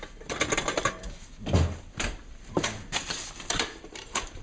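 Handling noise: a quick, irregular run of clicks and knocks as fingers fumble over the camera body and it is picked up and moved.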